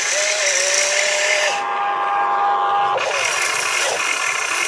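Small electric motors of a toy RC excavator whining as it lifts its loaded bucket and swings its boom round. The whine changes pitch about one and a half seconds in and changes back about a second and a half later, as different motors take over.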